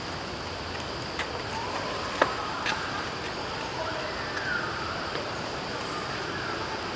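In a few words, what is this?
forest ambience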